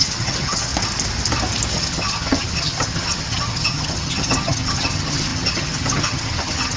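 Irregular light ticks and taps of water dripping onto a wet plastic tarp, lid and leaves, over a faint steady high-pitched hum.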